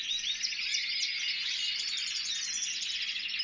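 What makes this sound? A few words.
birds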